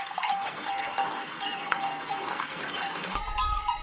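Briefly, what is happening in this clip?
Bells on grazing cows clanking irregularly, several bell tones ringing at once.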